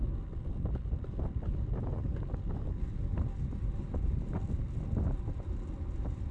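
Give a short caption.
Wind buffeting the microphone of a rear-facing Cycliq bike camera, with tyre and road rumble, while the bike is ridden at speed.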